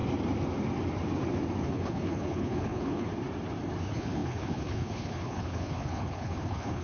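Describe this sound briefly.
Self-propelled combine harvester running steadily while harvesting soybeans.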